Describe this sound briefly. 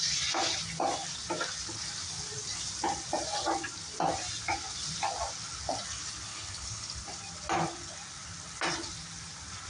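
Potatoes and ground spices sizzling in hot oil in a kadai while a steel ladle stirs them, scraping and knocking against the pan in a string of short clanks.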